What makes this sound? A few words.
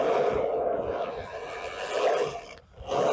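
skateboard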